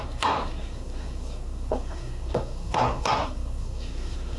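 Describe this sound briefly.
Hammer blows on a wooden pad block, driving wooden window trim into the dado of a window sash.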